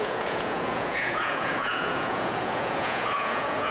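A small dog yipping and whining in short high-pitched bursts, over the steady chatter of a crowded show hall.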